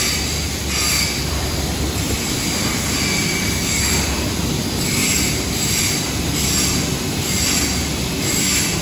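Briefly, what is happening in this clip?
Factory machinery noise.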